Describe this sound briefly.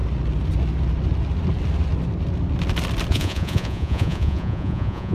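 Heavy rain pattering on a car's roof and windscreen, heard from inside the moving car over a steady low rumble of the car on the wet road.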